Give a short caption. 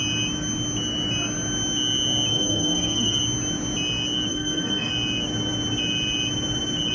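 Induction heating furnace running at full power.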